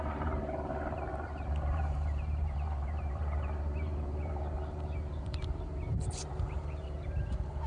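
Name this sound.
golf cart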